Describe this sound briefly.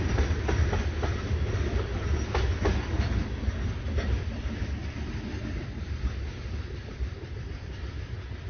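Freight cars of a manifest train rolling past: a steady rumble with the clickety-clack of wheels over rail joints.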